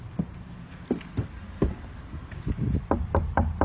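Footsteps, then four quick knocks, about four a second, near the end, with a low steady hum underneath.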